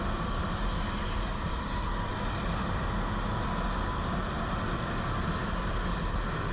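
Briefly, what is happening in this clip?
Rental go-kart engine running at racing speed, its pitch rising and falling again and again as the kart accelerates and slows through the corners.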